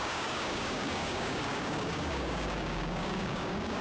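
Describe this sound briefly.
Loud jet noise from an F-15 Eagle's twin Pratt & Whitney F100 turbofans in afterburner as the fighter pulls hard away from the listener.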